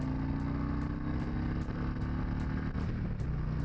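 Harley-Davidson Electra Glide's Twin Cam 103 V-twin engine on its stock mufflers, under way and pulling with a slowly rising pitch, then falling to a lower pitch about three seconds in.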